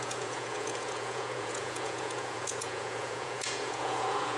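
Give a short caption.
Small metallic clicks and a brief clatter, scattered and sparse, from a C.A.Technologies Lynx 100C spray gun as its trigger is taken off.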